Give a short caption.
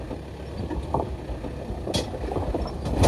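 Land Rover Discovery 4x4 crawling slowly over a rocky track, its engine running low and steady.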